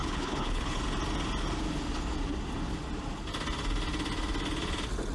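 Auto-rickshaw engine running steadily as it drives, heard from inside the open passenger cabin.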